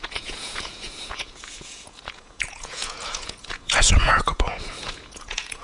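Close-miked chewing of sushi: wet mouth sounds with many small sharp clicks. About four seconds in, a brief, loud muffled vocal sound or breath lands right on the microphone.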